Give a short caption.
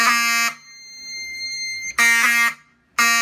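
A single click from a manual fire alarm pull station.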